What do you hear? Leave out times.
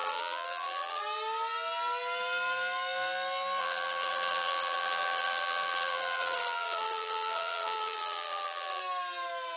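Two small electric motor sirens, an Elektror and an Auer S2a, give a short wail-up together.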